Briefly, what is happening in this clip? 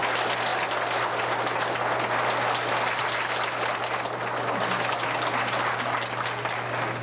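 Audience applauding steadily.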